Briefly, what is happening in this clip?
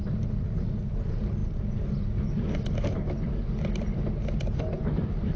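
Strong wind buffeting the microphone of a camera on a moving road bike: a loud, steady low rumble, with scattered small clicks and knocks from the ride.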